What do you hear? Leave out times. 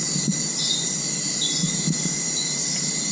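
Insect chorus.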